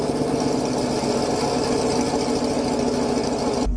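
Chevrolet Camaro SS's 6.2-litre V8 idling steadily and loud just after start-up, heard from behind through catless long-tube headers, an X-pipe and the stock active MPP axle-back exhaust. Near the end the sound turns into a deeper, muffled rumble as heard from inside the cabin.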